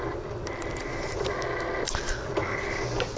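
Heat-transfer vinyl being weeded with a hook tool, soft peeling and scraping with a sharp tick about two seconds in, over the steady whir of a Cricut cutting machine running.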